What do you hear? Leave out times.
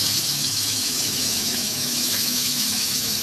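Whole starch-coated fish deep-frying in hot oil in a wok over high heat.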